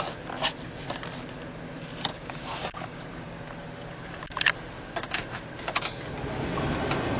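Scattered light clicks and knocks of the van's interior fittings being handled (overhead trim, sun visor, dash knobs) over a steady low hum inside the cabin. About seven seconds in, a rushing air noise builds as the climate-control knobs are turned and the blower comes on.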